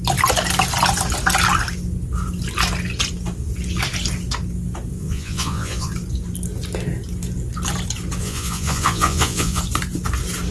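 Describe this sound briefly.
Water sloshing, splashing and dripping as a plastic gold pan is swirled and dipped in a tub of water, washing crushed ore down to the heavier material. The splashes come in many short strokes.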